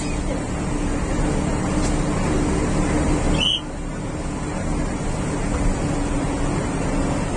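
A bus's engine and road noise as it drives, heard from inside the bus: a steady drone, with a brief high chirp about three and a half seconds in.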